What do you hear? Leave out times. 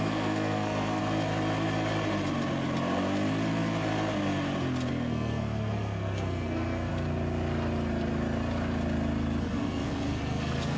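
Side-by-side UTV engine running under way, its pitch falling and rising as the machine slows and speeds up.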